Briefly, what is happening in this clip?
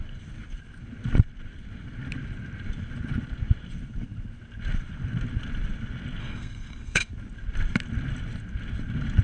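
Mountain bike ridden fast downhill on dirt trail, heard from a camera on the bike.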